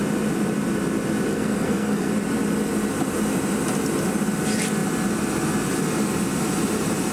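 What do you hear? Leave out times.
Steady mechanical hum of a running machine, even and unchanging throughout.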